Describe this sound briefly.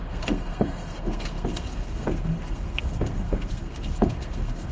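Irregular small clicks and taps of a carburetor and its throttle cable fitting being handled and worked by gloved hands.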